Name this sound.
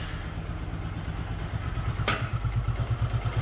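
motorcycle engine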